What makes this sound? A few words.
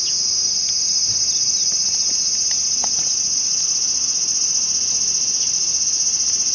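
cicada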